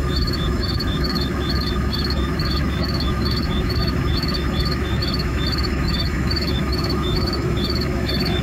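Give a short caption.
Insects chirping steadily, a high, evenly repeating pulse that goes on without a break, over a low steady rumble.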